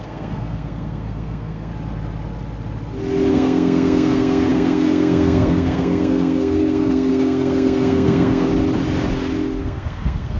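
Outboard motor of a small aluminium boat running underway, with wind and water rush. About three seconds in it gets abruptly louder, a steady engine hum with heavy wind and spray noise, which drops away again shortly before the end.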